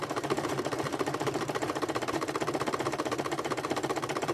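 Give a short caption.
Electric sewing machine running at speed, stitching a coil of fabric-wrapped rope into a bowl base.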